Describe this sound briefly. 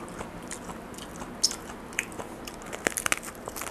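A man biting into and chewing a big loaded BLT sandwich stacked with bacon and a sausage patty.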